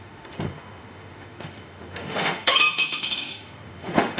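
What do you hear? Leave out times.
Irregular metal clanks, knocks and scrapes from a bare steel trike frame being lifted, shifted and set over a motorcycle engine.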